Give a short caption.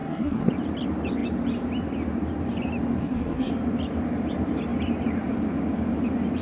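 Boeing Jetfoil's gas turbines and water jets making a steady drone that grows slightly louder as it closes in, with small birds chirping throughout.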